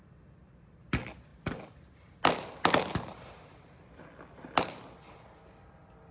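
Several sharp bangs, each with a short fading tail: two about a second in, a tight cluster of the loudest around two and a half seconds in, and a last one about four and a half seconds in, over a low steady rumble.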